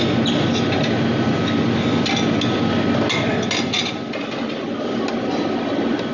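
Serving utensils clinking and tapping against metal buffet pans and food boxes: a scatter of light, sharp clinks bunched around the middle, over the steady hum of a restaurant dining room.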